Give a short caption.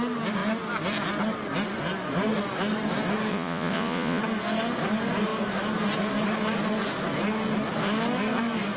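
A row of youth mini dirt bikes idling and revving together while waiting at the starting gate. Many engine notes overlap, each rising and falling as the riders blip their throttles.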